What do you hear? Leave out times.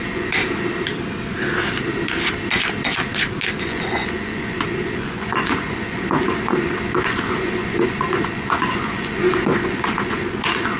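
A wire whisk and a spatula clinking, tapping and scraping against glass mixing bowls as whipped cream is folded into melted chocolate. The clinks come irregularly.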